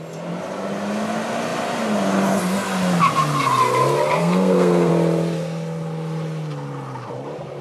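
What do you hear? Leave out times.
Mitsubishi Lancer Evolution X MR's turbocharged 2.0-litre four-cylinder with a Perrin aftermarket muffler, revving up and down as the car is driven hard through slalom turns, with the tires squealing.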